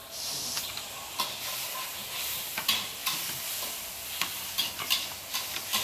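Noodles frying in a wok over a high flame: a steady sizzle that sets in about half a second in, with frequent sharp metal clanks of the spatula on the wok and plates clinking.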